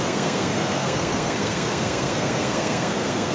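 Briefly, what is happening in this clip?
Steady, unbroken rushing of running water, even in level throughout.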